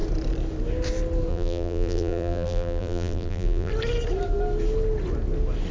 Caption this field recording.
grey seals soundscape ... generally females and pups ... area of salt marsh where the grey seals come to give birth oct - dec ... parabolic ... bird calls ... pied wagtail ... dunnock ... crow ... pipit ... redshank ... starling ... curlew ... all sorts of background noise ...